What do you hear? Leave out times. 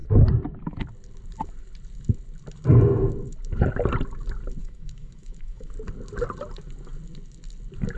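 Water heard through a camera held underwater.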